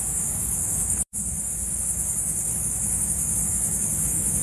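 Steady high-pitched insect chorus with a low rumble underneath. The sound drops out for an instant about a second in.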